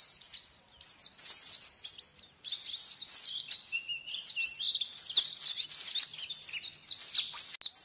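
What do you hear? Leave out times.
A flock of white-eyes (pleci) chattering noisily: many short, high chirps and twitters overlapping without a break. It is a colony-call recording used as a lure to draw in wild white-eyes.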